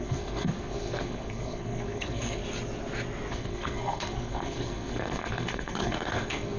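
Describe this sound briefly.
Soft, scattered pats of a baby's bare hands on a tile floor as she crawls.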